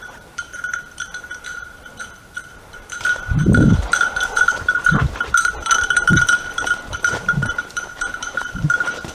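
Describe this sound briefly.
A hunting dog's bell ringing steadily and jingling as the setter moves through the cover.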